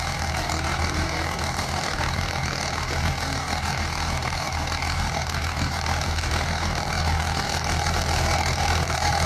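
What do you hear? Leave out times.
2001 24-valve Cummins 5.9 L inline-six turbodiesel idling steadily just after a cold start at 12 degrees.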